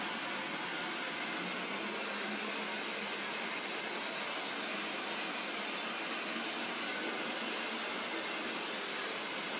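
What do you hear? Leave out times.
Handheld electric hair dryer running on a steady blow, drying the yellow coating on a silk-screen printing frame. The airflow rush holds an even, unbroken level throughout.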